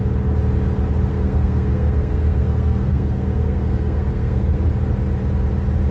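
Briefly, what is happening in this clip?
Car engine humming steadily at highway cruising speed, with road noise, heard from inside the cabin.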